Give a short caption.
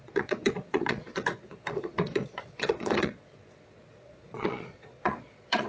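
Hand driver clicking as screws are tightened back into a washing machine's transmission and shift-actuator assembly.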